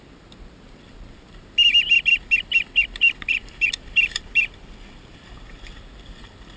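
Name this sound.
duck call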